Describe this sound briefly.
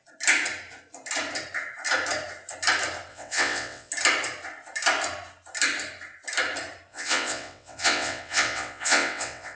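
Topolino-type pick-decoder being worked in an ABUS D6 euro cylinder.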